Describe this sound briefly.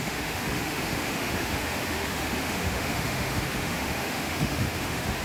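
Rain-swollen stream rushing over rocks in a steady wash of water noise, with wind gusting on the microphone as a low, uneven rumble.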